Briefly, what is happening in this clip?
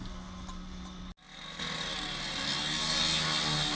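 Handheld two-stroke power saw running at full throttle in bursts, its pitch sliding back down to idle in between.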